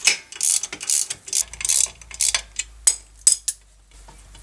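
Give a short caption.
Rapid, irregular clicks of a ratchet and metal clinks as the puller bolts are backed out of the brake drum's threaded holes.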